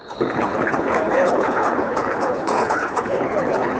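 Overlapping voices of several people talking and calling out at once, with scattered light clicks mixed in.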